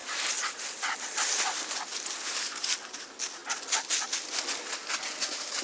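Irregular crunching and rustling of dry fallen leaves under footsteps and a cocker spaniel's paws as the dog runs through the leaf litter and undergrowth, with sounds from the dog mixed in.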